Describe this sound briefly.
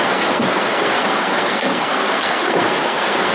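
Fast, high river water rushing past and lapping at a drift boat: a steady hiss of moving water.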